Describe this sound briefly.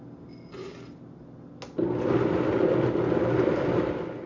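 Frozen banana, blueberries and oats dropped into a Vitamix TurboBlend VS blender jar of almond milk, a few scattered knocks and plops.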